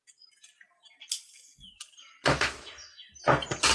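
Hard plastic parts trees from an Axial SCX10 II kit being handled and set down on a table: a faint click, then three sharp plastic knocks in the last two seconds.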